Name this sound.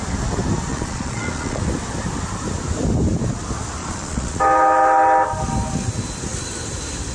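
streetcar horn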